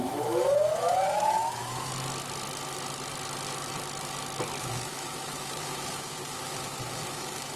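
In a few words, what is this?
lathe spindle motor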